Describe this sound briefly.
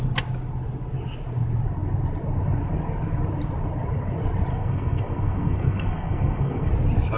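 Steady road and engine noise heard inside a moving car's cabin, a low hum throughout.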